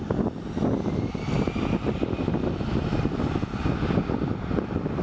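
Airbus A320 jet engines running at takeoff power as the airliner accelerates down the runway: a loud, steady rumble with a whine that rises in pitch over the first couple of seconds, then holds.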